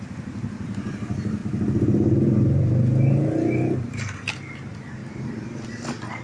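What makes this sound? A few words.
motorcycle engine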